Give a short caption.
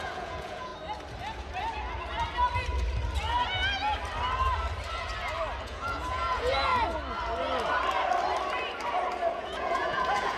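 Indoor handball match in play: players' shoes squeaking on the court floor, with shouts and chatter from players and the small crowd.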